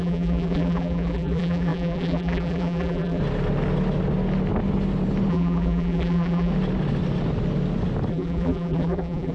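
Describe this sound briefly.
Polaris RZR side-by-side engine running steadily under way, its pitch drifting slightly with speed, with wind noise on the microphone and small knocks from the trail.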